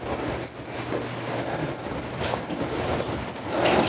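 Thin Bible pages rustling as they are leafed through to a passage, over a low steady hum.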